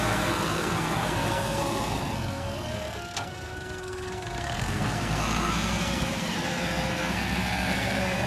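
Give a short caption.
Diesel farm tractor engine running while it hauls a loaded trolley of chopped corn silage, the engine note rising and falling a few times as it works.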